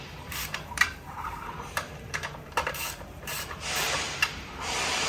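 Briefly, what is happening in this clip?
Ratchet wrench clicking in short, irregular strokes as the 13mm bolts on a road sweeper's channel brush plate are given their final tightening. A hiss comes and goes in the background.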